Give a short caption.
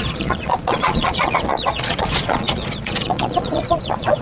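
Chickens clucking in runs of quick, short clucks that come and go, with a few sharp knocks.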